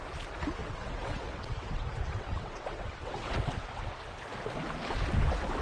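Shallow river riffle rushing and burbling around a kayak, with splashes from double-bladed paddle strokes. A low rumble of wind on the microphone grows louder about four and a half seconds in.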